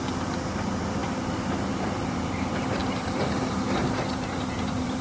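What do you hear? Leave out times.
Steady low mechanical hum, like an engine running nearby, holding an even pitch throughout, with a few faint clicks.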